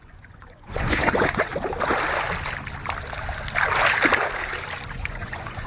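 Water splashing and swirling around a person standing chest-deep in a flowing creek, starting about a second in and carrying on unevenly.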